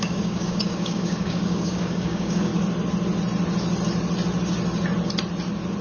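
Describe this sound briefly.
Metal spoon stirring and scraping lontong and chicken curry in a ceramic bowl, with a few sharp clinks against the bowl, over a steady low hum.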